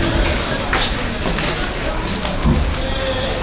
nikkō, tōshō-gu shrine, walkway
a second recording on the walkway to the shogun shrine on a a mild but humid, nearly raining summer morning, here walking up wooden steps thru one of the main gates
international city scapes and topographic field recordings